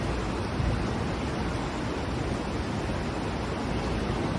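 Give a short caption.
Steady rushing of a flood-swollen river racing through a concrete channel, mixed with heavy rain.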